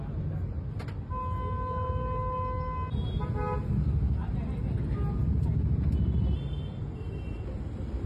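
A vehicle horn sounds one steady note for nearly two seconds, followed by a brief second honk, over the low rumble of passing street traffic.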